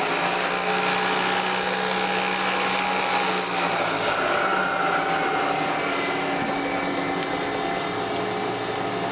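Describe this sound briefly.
Vertical milling machine's spindle motor switched on and running steadily with a drill bit in the spindle, a hum with a few steady tones.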